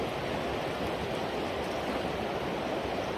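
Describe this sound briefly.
Steady rush of flowing river water, an even wash of noise with no single sound standing out.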